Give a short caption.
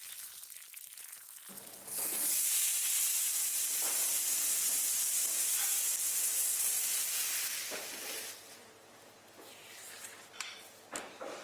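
Minced mutton kebabs on skewers sizzling and crackling over charcoal.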